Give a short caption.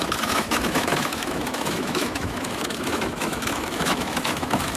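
Footsteps crunching and a loaded plastic ice-fishing sled scraping and rattling over snow-crusted pond ice, a dense run of crackles.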